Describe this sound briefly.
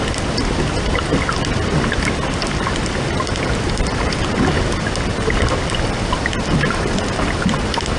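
Underwater ambience heard through a submerged camera's housing.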